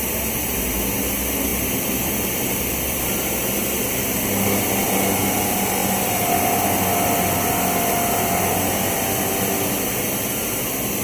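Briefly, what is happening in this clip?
Double mitre saw with a multi-spindle drilling unit running through a work cycle: drill spindles boring holes into a clamped wooden door-casing piece and saw blades cutting it to mitres, a steady loud machine noise with motor whines.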